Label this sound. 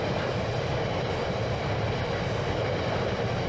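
freight train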